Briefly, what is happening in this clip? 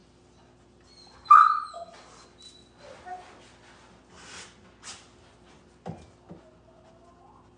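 Puppy whining in short, gliding whimpers.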